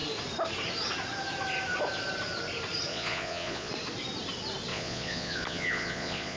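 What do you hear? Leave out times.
Outdoor ambience of many birds chirping and calling over a steady background hiss, with a few sharp clicks.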